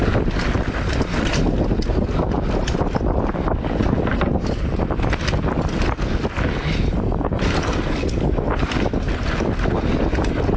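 Wind buffeting the microphone of a bike-mounted camera as a mountain bike rides fast down a dirt and gravel trail, with tyre noise and the bike rattling and clicking over the rough ground.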